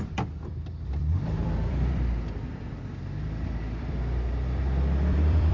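UAZ Bukhanka van's engine running under load as it crawls along in low-range gear, heard from inside the cab. A few short clicks come near the start. About a second and a half in the engine note steps up, and it grows louder toward the end.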